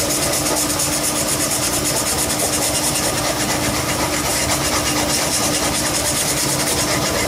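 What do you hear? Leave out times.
Pencil eraser rubbing rapidly back and forth over bare wood, erasing pencil guide lines around a wood-burned signature.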